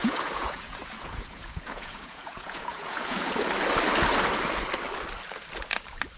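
Small sea waves washing over the rocks at the water's edge, one wash swelling to its loudest about three to four seconds in. A few light clicks near the end.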